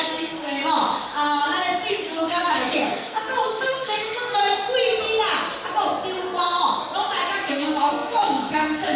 Daren St., Tamsui Dist., 新北市 - Host
Folk Evening party, Dinner Show, Host
Zoom H2n MS+XY
Tamsui District, New Taipei City, Taiwan, 22 June 2015